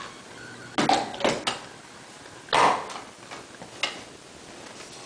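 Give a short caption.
Hard plastic clicks and knocks as a clear dust container and its red cap are handled and fitted into an upright vacuum cleaner. The sharp knocks come at irregular intervals.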